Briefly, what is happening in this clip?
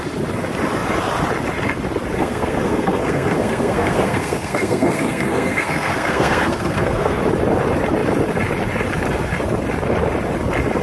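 Wind rushing over the microphone of a camera carried by a downhill skier, mixed with the hiss of skis sliding on groomed snow.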